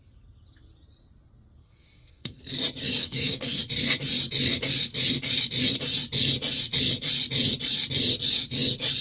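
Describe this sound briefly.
Steel scrub plane iron, ground to a curved (cambered) edge, rubbed back and forth on a coarse Norton sharpening stone.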